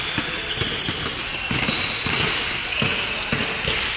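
Basketball bouncing and players' feet thudding on an indoor court floor in irregular knocks, with short high squeaks of sneakers.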